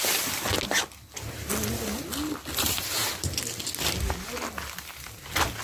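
Footsteps crunching through dry grass, leaves and loose stones, with brush rustling and a few sharp clicks.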